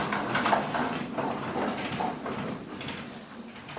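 Indistinct voices of a small audience murmuring in a room, fading after the first second or so, with scattered short clicks and knocks.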